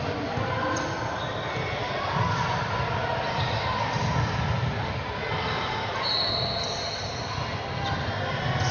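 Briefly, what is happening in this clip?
Basketball dribbled and bouncing on a hardwood gym floor during play, mixed with shouting voices from players and spectators, all echoing in a large gymnasium.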